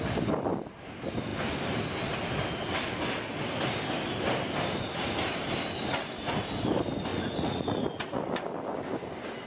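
New York City subway train running past, its wheels clacking over rail joints, with a high steady wheel squeal setting in about one and a half seconds in and dying away near the end.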